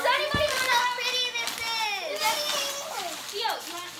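Children's excited, high-pitched voices, squealing and exclaiming without clear words, with a short low thump about half a second in.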